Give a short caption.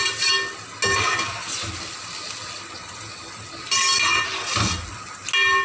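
A metal fork scraping and clinking against a metal cooking pot in irregular strokes while stirring and breaking up raw beef mince. A low frying sizzle runs underneath.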